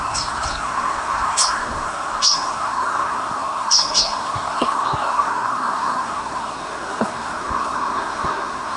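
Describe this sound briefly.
Chaffinches calling.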